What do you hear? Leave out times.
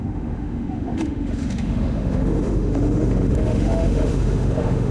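Street traffic with motorcycle and scooter engines running close by.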